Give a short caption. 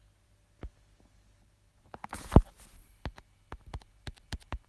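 Irregular taps and knocks of fingers on a phone's touchscreen and handling of the phone.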